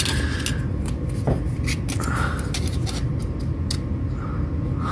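Light scattered clicks and scraping of a plastic slide caliper being handled and closed around a small steel pop rivet, one sharper click about one and a half seconds in, over a low steady hum.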